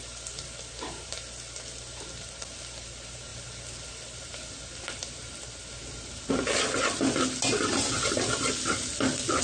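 Chopped onion and garlic frying in oil in a stainless steel pot, a faint sizzle with a few light clicks. About six and a half seconds in it turns much louder, with dense crackling and scraping as the pan is stirred.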